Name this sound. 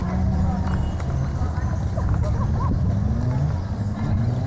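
voices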